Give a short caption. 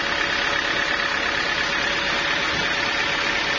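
Band sawmill machinery running steadily between cuts, a constant hum with a faint high whine.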